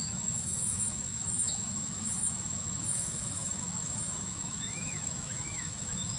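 Outdoor ambience: a steady low rumble carries throughout, with a constant high-pitched insect drone over it. Short high chirps come every second or so in the first half, and two short rising-and-falling calls come about five seconds in.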